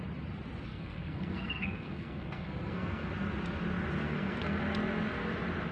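A motor vehicle engine running steadily and swelling louder for a few seconds near the middle, with two short high chirps.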